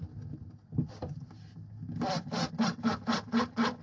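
Makita 18V cordless driver driving a screw: a low motor whir with a couple of knocks, then from about two seconds in a steady rattling pulse of about four beats a second.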